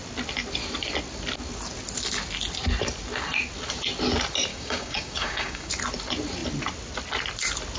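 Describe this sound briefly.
Person biting and chewing crispy KFC fried chicken: scattered crisp crunches and chewing sounds, with a few louder bites here and there.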